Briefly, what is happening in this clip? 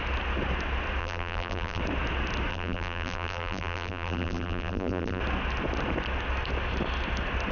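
Steady low rumble of a passenger ferry's machinery under way, with a noisy wind-like rush over it.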